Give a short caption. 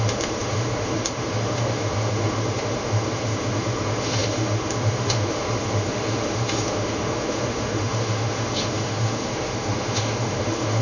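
Water boiling steadily in a stainless-steel saucepan with konnyaku pieces in it, while a metal ladle stirs and knocks against the pot in sharp scattered clinks.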